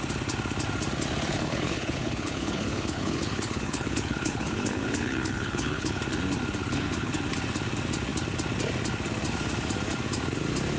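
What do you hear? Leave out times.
Yamaha YZ250 two-stroke motocross bike engine running close by, mixed with other dirt bike engines running nearby.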